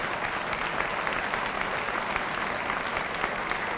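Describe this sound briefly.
Audience applauding: steady, dense hand clapping.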